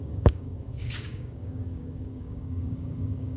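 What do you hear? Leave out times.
Handling noise from a handheld phone being moved about: scattered rustles and a few sharp clicks and knocks.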